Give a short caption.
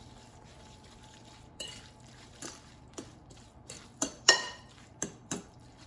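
Metal fork clinking and scraping against a glass mixing bowl while tossing soft cooked spaghetti squash strands.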